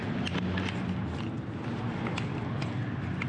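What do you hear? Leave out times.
Steady low engine hum of a vehicle running nearby.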